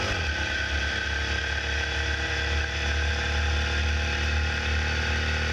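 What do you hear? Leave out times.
Air-cooled 1200cc Volkswagen flat-four engine of a Formula Vee race car running hard at racing speed, heard onboard.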